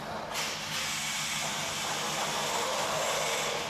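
Toy remote-control car driving across a tile floor, its small electric motor and gears giving a steady hissing whir. The whir drops out briefly about half a second in and stops just before the end.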